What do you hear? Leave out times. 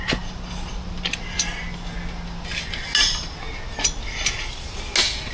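Metal frame of a pop-up canopy being pulled open: light clinking and rattling of the scissor-truss joints.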